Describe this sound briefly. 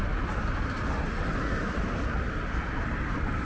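Road traffic on a busy city boulevard.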